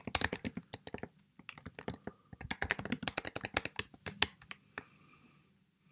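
Typing on a computer keyboard: a quick run of keystrokes that thins out and stops about four and a half seconds in.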